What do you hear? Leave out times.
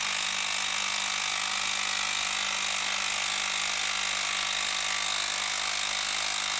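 Makita 12-volt brushed impact driver hammering steadily under load as it drives a 10-inch TimberLOK screw into a log.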